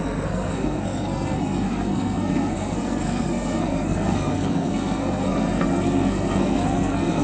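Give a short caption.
Diesel road roller running steadily over a bed of loose broken-stone road base. It grows gradually louder as the camera draws close.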